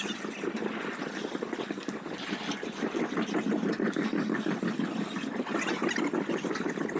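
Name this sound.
passenger train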